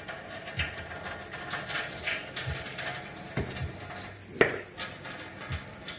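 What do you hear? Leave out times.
Kitchen knife cutting raw potatoes on a plastic cutting board: scattered knocks of the blade meeting the board among light kitchen clatter.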